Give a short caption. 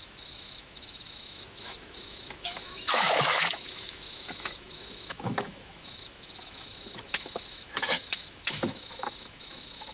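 Scattered clicks and knocks of cooking pots and fire materials being handled.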